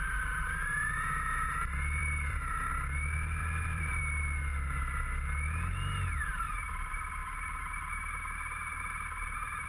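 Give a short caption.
Touring motorcycle heard from on board at low speed: engine hum with a whine that rises and falls with the throttle.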